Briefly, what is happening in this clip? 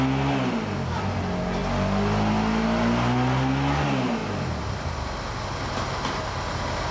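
A 2003 Suzuki SV650's 645 cc V-twin engine idles.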